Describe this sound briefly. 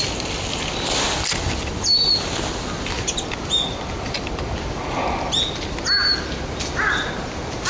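Wild birds calling.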